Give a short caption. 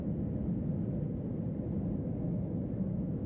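Cabin noise of an Airbus A319 rolling out on the runway just after touchdown: a loud, steady rumble of the engines and wheels, heard from a window seat over the wing as the aircraft decelerates with its ground spoilers raised.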